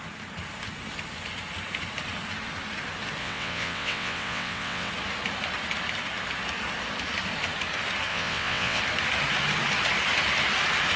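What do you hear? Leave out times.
Model freight train running on sectional track: small metal wheels rolling with a rapid scatter of light clicks, growing steadily louder as the cars pass close by.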